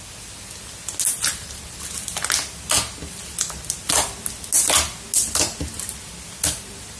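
Clear blue glitter slime pressed and kneaded with the fingertips on a glass plate, making a run of about a dozen sharp, sticky clicks and pops at uneven intervals, starting about half a second in.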